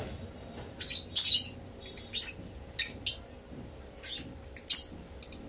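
Baby African lovebird chick giving short, high-pitched begging squeaks while being hand-fed, about six of them, the loudest about one and a half seconds in.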